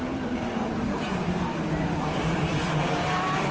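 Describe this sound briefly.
A pack of Junior TKM racing karts' two-stroke engines revving hard as they pass close by, many pitches rising and falling over one another.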